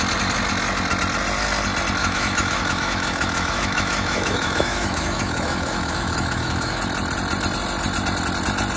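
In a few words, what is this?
ice auger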